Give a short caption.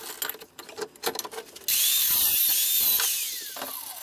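Clicks and knocks of metal and tools being handled.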